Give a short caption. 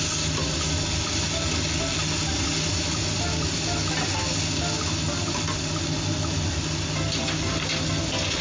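Mizuna and chirimen jako sizzling steadily as they are stir-fried in a pan.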